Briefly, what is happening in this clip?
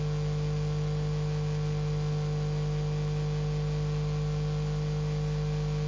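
A steady hum made of a few constant tones, the low one loudest, with a fainter higher tone and a faint high whine above it. It does not change at all and has no other sound over it.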